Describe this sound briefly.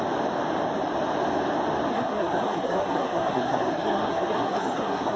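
Freight train of covered sliding-wall wagons rolling over a steel truss railway bridge: a loud, steady rumble and clatter of wheels on rails.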